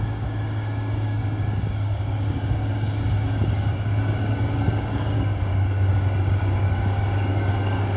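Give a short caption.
LiuGong motor grader's diesel engine working under load close by, its note rising and falling as it pushes earth.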